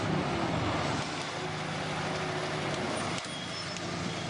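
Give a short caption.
The giant ACCO crawler bulldozer, driven by two Caterpillar diesel engines, running steadily and loudly as it moves on its steel tracks.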